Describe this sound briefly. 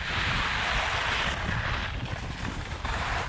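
Wind buffeting the camera microphone while skiing downhill at speed.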